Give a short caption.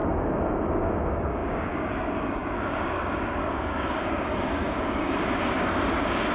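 Jet engines of an Airbus A330 airliner on final approach.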